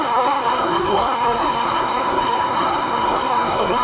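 Steady hiss with a thin constant tone and no distinct sounds: background noise of a computer recording microphone.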